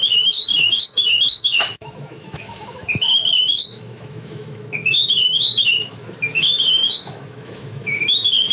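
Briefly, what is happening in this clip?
Cockatiel whistling.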